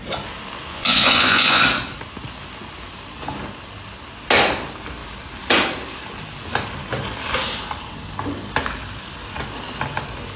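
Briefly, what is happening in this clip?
Chicken sizzling in a stainless steel saucepan while a silicone spatula stirs it, knocking and scraping against the pot at irregular intervals.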